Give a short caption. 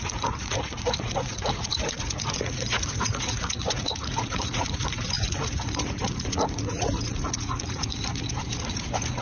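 Two basset hounds walking on leashes on a concrete sidewalk.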